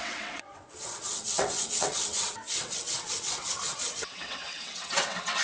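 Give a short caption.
A stiff brush scrubs a rusty steel cleaver blade with cleaning powder in a stainless-steel sink in quick, rhythmic strokes, clearing the loosened rust after electrolysis.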